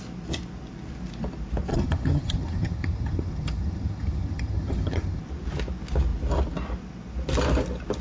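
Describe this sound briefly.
Small clicks, taps and scrapes of plastic and metal as the old battery pack is worked out of an opened cordless electric screwdriver's plastic housing.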